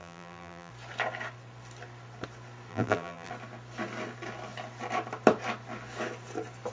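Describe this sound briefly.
Cats scuffling at a cardboard box: paws knocking and scraping against the cardboard in irregular short bursts.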